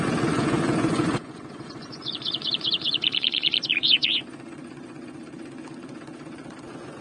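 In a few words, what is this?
DC motor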